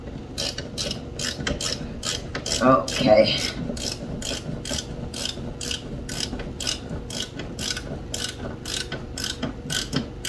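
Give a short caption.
Ratcheting screwdriver driving a screw by hand into an existing hole.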